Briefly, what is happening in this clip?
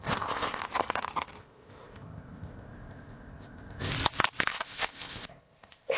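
A car tyre rolling over objects on asphalt, crushing them in three separate bursts of crackling and crunching.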